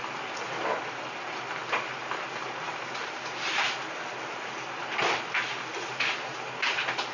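Refrigerator door shut with a sharp thud a little before five seconds in, followed by a quick cluster of light clicks and knocks from items being handled, over a steady hiss from a lit gas burner.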